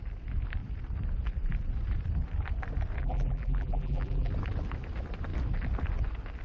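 Electric mountain bike rolling over a rough, stony trail: many short clicks and rattles from tyres on stones and the bike's parts, over a steady low rumble of wind on the microphone.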